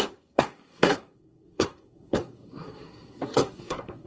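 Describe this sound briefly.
Sharp knocks and clacks of a Bren light machine gun's lower, its wooden butt and metal trigger group, being handled and bumped on a wooden table.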